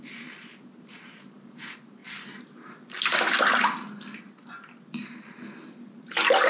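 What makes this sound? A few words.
safety razor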